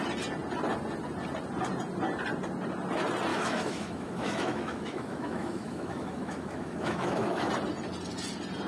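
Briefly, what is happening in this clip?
Excavator-mounted hydraulic breaker hammering concrete with a rapid, continuous pounding, the excavator's diesel engine running under it. The hammering swells louder in several stretches as the chisel bites into the dam's concrete wall.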